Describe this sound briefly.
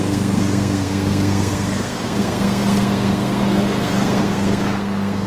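Troy-Bilt TB360 walk-behind gas lawn mower running steadily while cutting grass, its engine hum rising and falling a little in level as it moves back and forth across the lawn.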